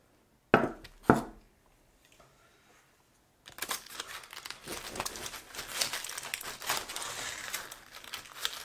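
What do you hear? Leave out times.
A knife sawing through a chocolate-glazed, sprinkle-covered pastry in a paper case.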